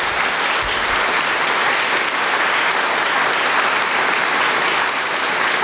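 Audience applauding steadily after a told story, a dense even patter of many hands clapping.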